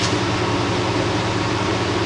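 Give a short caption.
Steady low electrical hum with a faint hiss, the noise of a poorly set-up webcam recording.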